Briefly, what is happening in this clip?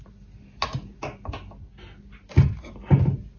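Small side cutters snipping through the plastic insulation and wire of 300-ohm ladder line: scattered sharp clicks, cutting a quarter-inch gap in one conductor for a dual-band J-pole antenna.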